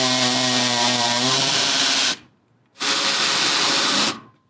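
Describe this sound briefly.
Cordless power tool with a socket spinning out bolts in four bursts.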